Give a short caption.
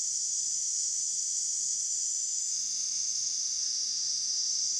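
Insect chorus.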